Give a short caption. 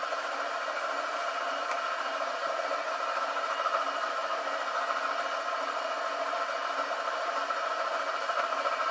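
NGF-110 benchtop milling machine driving a homemade slotting head as it cuts internal gear teeth in steel: steady mechanical running with a clattering, scraping rattle.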